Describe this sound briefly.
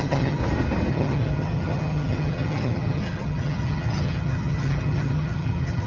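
Double-stack intermodal freight train's well cars rolling past: a steady rumble of steel wheels on rail.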